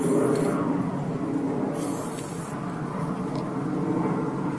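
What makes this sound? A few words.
spray can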